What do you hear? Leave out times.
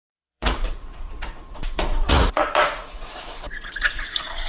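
Household handling sounds with water running at a sink, with knocks and clatter.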